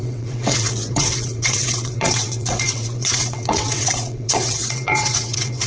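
Wooden spatula stirring and scraping sliced onions, ginger and dried red chillies in oil in a pan, about two strokes a second starting about half a second in, over a steady low hum.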